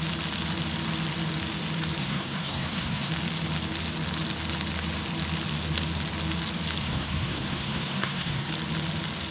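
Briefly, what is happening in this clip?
Spice-coated fish pieces shallow-frying in oil in a pan: a steady sizzle with a few small pops.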